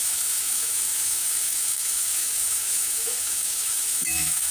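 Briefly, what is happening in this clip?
Sliced onions sizzling steadily in hot oil in a kadai.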